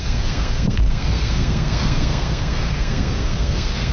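Microphone handling noise as a hand-held microphone is passed to the next questioner: a steady rustling rumble, with a short knock about a second in.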